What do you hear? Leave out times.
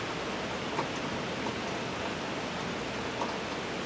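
Steady rain falling, an even hiss with a few sharp taps.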